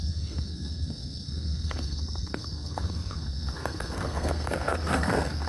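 Night insects chirring steadily, with irregular crunching on gravel from about three and a half seconds in.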